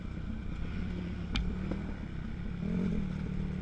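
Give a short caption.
A 2006 Kawasaki KX250F's single-cylinder four-stroke engine running under a rider on a dirt trail.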